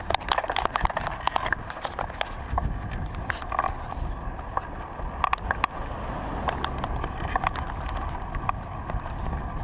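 Bicycle riding over asphalt, with irregular clicks and knocks from the bike rattling, over a low wind rumble on the microphone.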